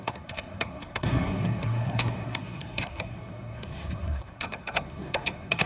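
Hand tools working on engine parts: irregular metallic clicks and clinks. A louder low noise comes in about a second in and lasts about three seconds.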